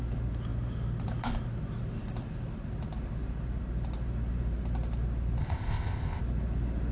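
Scattered clicks of a computer keyboard and mouse, a dozen or so spread out, the sharpest about one and a half seconds in, over a low steady hum.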